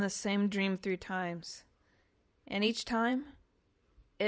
Speech > Solo speech
“Dream Loop” (surreal / sci-fi / subconscious)
A haunting, dreamy script exploring lucid dreams or looping time with a sinister twist.
dream, loop, Script, surreal